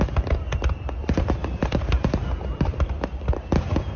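Fireworks display: aerial shells bursting in rapid succession, about six sharp bangs a second, some overlapping, over a steady low rumble.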